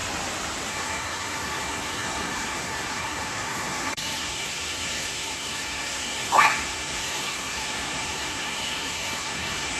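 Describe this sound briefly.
Steady rush of a waterfall.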